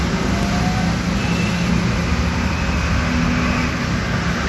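Steady low background rumble with a faint hum, unchanging throughout.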